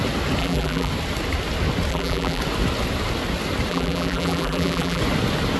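Very heavy rain falling: a steady hiss with no letup.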